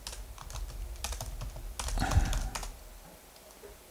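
Typing on a computer keyboard: a run of light key clicks that stops about three seconds in.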